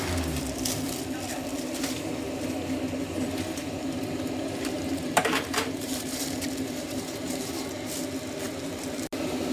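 Steady low mechanical hum of a busy street-food stall, with a short clatter about halfway through.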